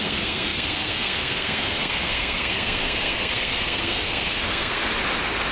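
Steady rushing hiss of open-air wind and the fast-flowing, swollen river, slowly growing a little louder.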